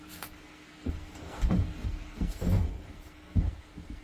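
An empty plastic fresh-water tank being lifted out of its compartment, knocking and scraping against the opening: about five dull, irregular thumps starting about a second in.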